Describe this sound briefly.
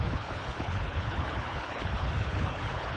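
Wind buffeting a camcorder microphone: a steady rumbling roar.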